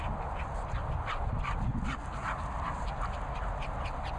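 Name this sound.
dog toy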